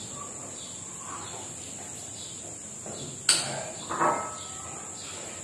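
Insects shrilling steadily at a high pitch, with a single sharp click about three seconds in.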